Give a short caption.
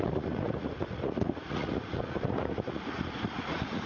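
Northern Class 150 Sprinter diesel multiple unit running past along the platform, its engine and wheels rumbling steadily.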